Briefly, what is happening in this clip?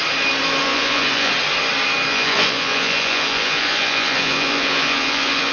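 AEG CX7 cordless stick vacuum running steadily: an even suction hiss with a constant motor hum and whine, as the floor nozzle with its turning brush roll glides over parquet.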